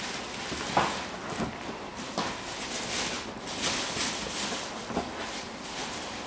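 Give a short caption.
Nike Air Foamposite One sneakers stepping and turning on carpet.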